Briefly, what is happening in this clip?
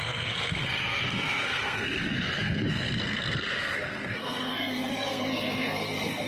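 Sonalika DI 60 tractor's diesel engine running steadily under load while its rotavator puddles a flooded paddy field.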